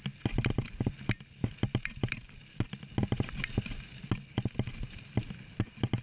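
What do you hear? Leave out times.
Mountain bike clattering and rattling over a rough trail: a dense, irregular run of knocks and clicks.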